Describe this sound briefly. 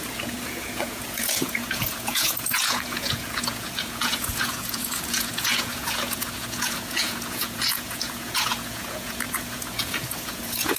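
Guinea pigs and a dog munching leafy greens: quick, irregular crisp crunches and nibbles, over a faint steady hum.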